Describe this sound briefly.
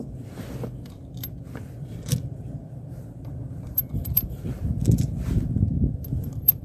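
Small metallic clicks and clinks from a CO2 air revolver being handled with its cylinder swung open.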